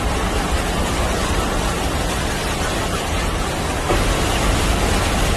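Steady hiss of a small fountain's water bubbling and splashing on a stone ledge, over a low rumble.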